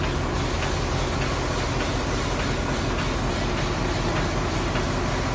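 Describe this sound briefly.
TCDD 56548 steam locomotive standing with steam venting out low by its driving wheels in a steady, loud hiss.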